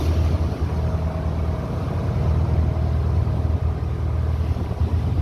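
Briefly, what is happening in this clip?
A boat's engine running steadily under way, a constant low hum heard on board, with a thin whine that comes and goes above it.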